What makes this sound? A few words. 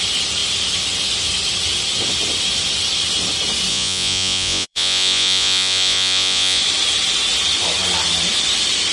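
frying food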